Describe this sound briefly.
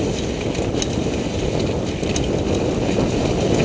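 Mountain bike riding fast down a leaf-covered dirt trail, heard from a helmet camera.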